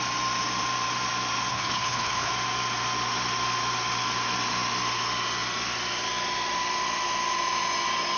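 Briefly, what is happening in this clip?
Walkera Lama 400 RC model helicopter's electric motors and rotor blades whining steadily in flight.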